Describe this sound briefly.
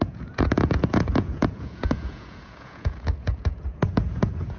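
Aerial firework shells bursting in a rapid, dense barrage of overlapping bangs and crackles, with brief lulls between volleys.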